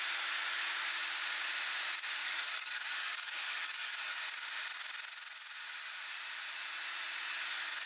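Cordless drill running at a steady speed, spinning a brass rifle case in a Hornady neck-turning tool while the cutter shaves a thin layer of brass off the case neck: a steady whir with a hiss of cutting.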